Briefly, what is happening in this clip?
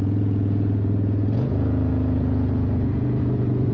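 Cruiser motorcycle engine running under way, heard from the rider's seat. Its note steps up and down several times with gear changes.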